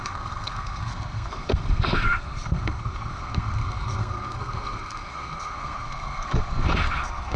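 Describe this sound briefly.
Water at the sea surface around a snorkelling freediver.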